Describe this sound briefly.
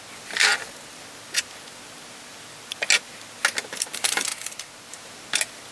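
Irregular light metallic clicks and clinks as new piston rings are turned in their grooves to stagger the ring gaps, and ring pliers and a ring compressor are handled on a steel workbench.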